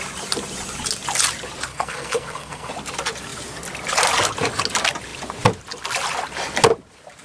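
Kitchen knife cutting the head off a fish on a wooden cutting board: scraping, crunching strokes through flesh and bone, with scattered clicks and two sharp knocks of the blade on the board near the end.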